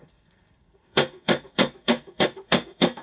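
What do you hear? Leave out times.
A few faint footsteps.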